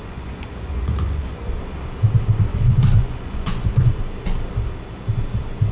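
Computer keyboard typing: a few separate, unevenly spaced keystrokes over a low background hum.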